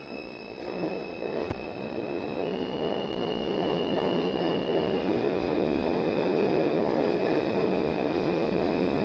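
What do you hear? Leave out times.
New York City subway W train of R160 cars running into the station past the platform.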